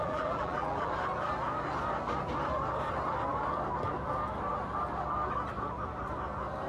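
A flock of brown laying hens clucking, many calls overlapping at once.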